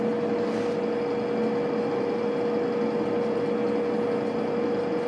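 Steady machine hum: one constant mid-pitched tone over a low, even rushing noise.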